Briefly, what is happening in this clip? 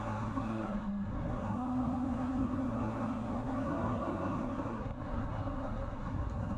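BMW E46 330's 3.0-litre straight-six engine under hard track driving, heard from inside the caged cabin.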